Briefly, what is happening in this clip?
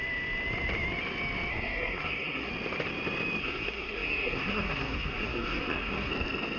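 Electric longboard riding on tarmac: steady wheel rumble and wind on the microphone.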